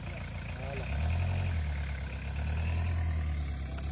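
Toyota pickup truck's engine running steadily. About a second in, its low note gets louder and holds there, as if the engine is being given more throttle or put under load.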